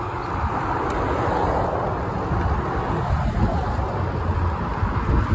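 Road traffic noise from cars passing on the road, a steady rush of tyre and engine noise that swells about a second or two in. Wind rumbles on the microphone throughout and grows stronger near the end.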